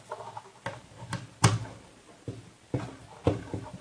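About half a dozen light, separate clicks and knocks as a two-pin plug is handled and pushed into a socket on a switchboard, the loudest about one and a half seconds in.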